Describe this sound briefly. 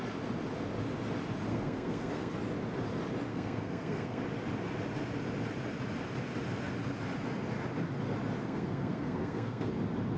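Freight train of open gondola wagons rolling past at speed: a steady, loud rumble and clatter of steel wheels on the rails.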